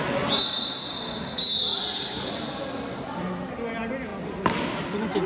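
Players and onlookers chattering in a large echoing sports hall, with two short high squeaks about a half and one and a half seconds in. A single sharp knock comes about four and a half seconds in: a cricket bat striking the ball.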